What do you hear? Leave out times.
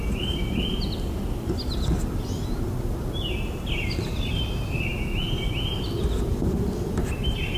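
A songbird sings bouts of quick, repeated chirping phrases, pausing between them, over steady outdoor background noise with a few faint clicks.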